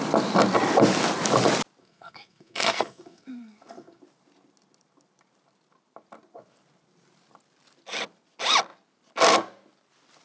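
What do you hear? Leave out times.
Cordless drill driving wood screws into a wooden shed wall.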